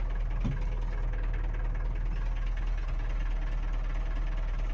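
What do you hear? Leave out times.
Massey Ferguson tractor's diesel engine running steadily, heard from inside the cab.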